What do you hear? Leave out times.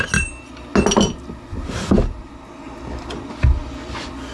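Steel tools clinking and knocking against the metal differential case as a holding tool and a long pipe for leverage are fitted onto the pinion coupler, about ten separate sharp clinks, a few ringing briefly.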